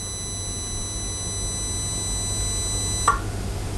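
Omron/Yaskawa V1000 inverter drive energising its 0.37 kW three-phase motor during a stationary auto-tune, giving a steady high-pitched electrical whine over a low hum. The whine cuts off with a small click a little more than three seconds in as the auto-tune finishes.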